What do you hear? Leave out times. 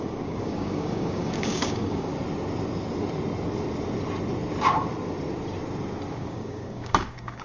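Steady rushing hum from an open glass-door drinks cooler, with handling clicks as bottles are taken off the shelf.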